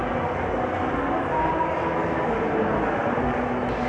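Steady, loud hubbub of a busy indoor shopping mall: indistinct voices and general noise blurred together by the echo of the hall.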